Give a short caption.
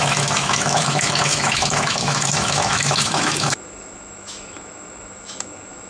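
A thin stream of water from a kitchen mixer tap splashes into a stainless-steel sink, its noise uneven.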